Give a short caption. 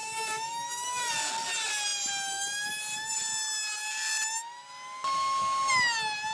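An electric power tool's motor whining under load, its pitch sagging and recovering as it works the wood.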